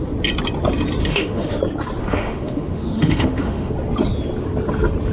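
Scattered light clicks and clinks of small hard objects being handled, a few sharper knocks among them, over a steady low background noise.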